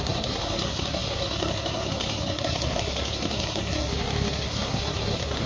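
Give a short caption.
Diesel engine of an abra water taxi running steadily under way, a constant low drone, with water rushing and splashing along the hull.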